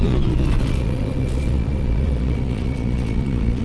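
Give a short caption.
Alexander Dennis Enviro200 single-deck bus heard from inside the cabin: engine and drivetrain running with a steady whine.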